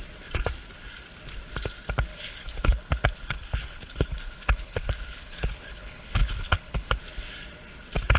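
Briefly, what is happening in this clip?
Mountain bike ridden along a leaf-covered dirt singletrack: tyres rolling over dirt and dry leaves under a steady low rumble, with frequent sharp knocks and rattles as the bike goes over bumps.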